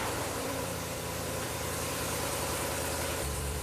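Chevrolet Corvette's V8 engine idling just after starting up, a steady low rumble that gets louder and deeper about three and a half seconds in.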